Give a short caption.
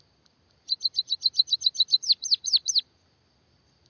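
White-headed munia singing.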